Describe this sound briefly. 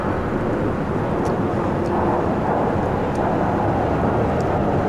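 R62A subway train approaching along an elevated track, a steady low rumble that builds gradually.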